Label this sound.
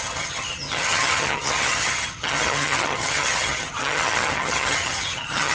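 weightlifting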